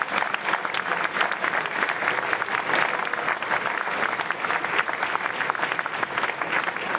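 Large seated audience of students clapping, a dense, steady applause.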